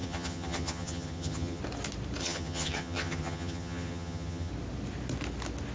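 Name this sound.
card holder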